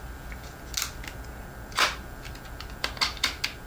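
Sharp plastic clicks and taps from a small camera field monitor being handled and its buttons worked: one click about a second in, the loudest a second later, then a quick run of about five clicks near the end.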